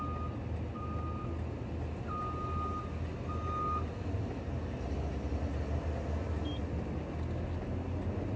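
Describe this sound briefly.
Caterpillar 279C compact track loader's diesel engine running.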